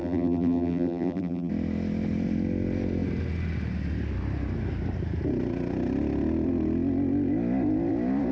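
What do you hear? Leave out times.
Kawasaki KX250F single-cylinder four-stroke motocross engine racing at full throttle. The pitch climbs repeatedly through the gears and drops back as the rider shuts off.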